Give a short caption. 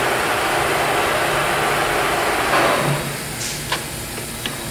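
Electric power feed motors on a vertical milling machine driving the table and knee.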